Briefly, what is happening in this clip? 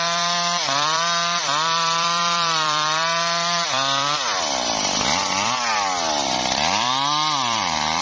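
Two-stroke chainsaw cutting through a teak log. The engine is held high at full throttle through two long stretches of cutting.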